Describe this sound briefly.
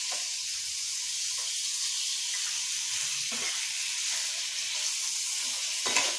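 Chicken pieces frying in oil in a non-stick pan, a steady sizzle, while a metal spoon stirs them and now and then clicks and scrapes against the pan.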